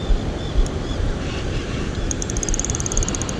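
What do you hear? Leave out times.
Wind buffeting the microphone, a steady low rumble with frequent gusty peaks.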